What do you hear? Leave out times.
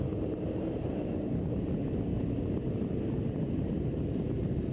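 Aprilia Tuono V4R's V4 engine at riding speed, heard from on board, its pitch rising and falling repeatedly with the throttle through a run of bends. A dense rush of wind noise lies under it.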